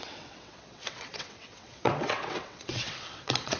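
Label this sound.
playing cards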